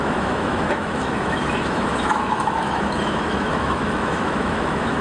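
Tap water pouring from a glass bottle into a glass beaker, filling it, over a steady background hiss.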